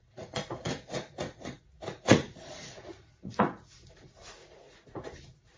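Cardboard shipping box being handled and pried at as someone struggles to get it open: a run of short rubbing scrapes, with a sharp knock about two seconds in.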